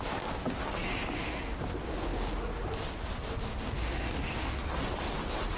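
A microfiber towel rubbing leather conditioner into leather straps, in many short back-and-forth strokes.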